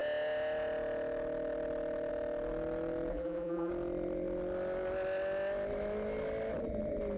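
Ferrari F430 GT race car's V8 engine, heard from inside the cockpit, pulling hard under acceleration with its pitch rising steadily. About six and a half seconds in, the engine note breaks and drops.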